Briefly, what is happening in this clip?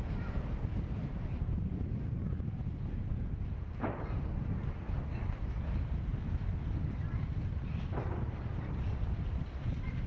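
Wind buffeting the microphone over a steady low outdoor city rumble, with a few faint knocks scattered through.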